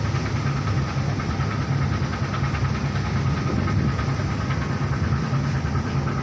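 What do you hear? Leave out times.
Steady low rumble of a boat's engine.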